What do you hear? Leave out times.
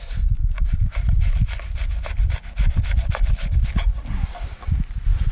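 Filleting knife slicing a redfin perch fillet away from the bones and skin and scraping on a wooden cutting board, in a quick run of short strokes.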